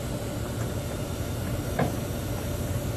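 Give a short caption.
Scattered sharp clicks and taps of parts being handled and fitted into the front grille opening of a van, while light bar pieces are mounted, over a steady background hum.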